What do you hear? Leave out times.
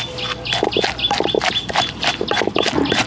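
A wooden pestle pounding shallots, chilies and toasted seeds in a mortar.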